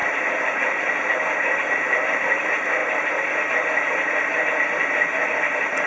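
HO-scale model train running on a layout: a steady whir of the freight cars' wheels on the rails, mixed with engine sound from DCC sound-equipped model locomotives.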